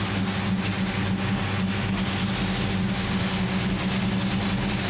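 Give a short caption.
V8 muscle car doing a burnout.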